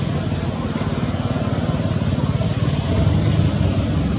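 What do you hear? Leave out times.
A steady low motor hum, like a running engine, over constant outdoor background noise.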